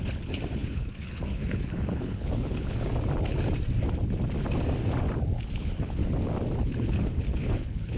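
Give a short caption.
Hardtail cross-country mountain bike descending a dirt trail: a continuous rumble of wind on the microphone and tyres on dirt, with many short knocks and rattles from the bike over bumps.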